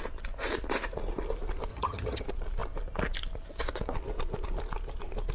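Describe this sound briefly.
A person eating sesame-topped glazed chicken wings: crunchy bites and chewing.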